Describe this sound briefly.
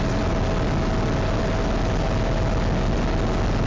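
Helicopter in level flight, heard inside the cabin: engine and rotor make a loud, steady rushing noise with one steady tone running through it, unchanging throughout.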